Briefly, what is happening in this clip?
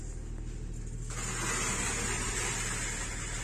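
LuAZ-969's air-cooled V4 engine idling steadily.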